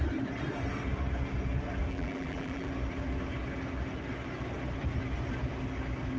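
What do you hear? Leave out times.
Steady engine and tyre rumble of a large vehicle heard from inside its cab while driving through a road tunnel, with a constant low hum over the road noise.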